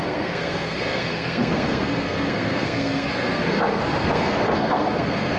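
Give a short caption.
Liebherr 974 demolition excavator's diesel engine and hydraulics running under load while its shear tears at the steel wall of an oil tank.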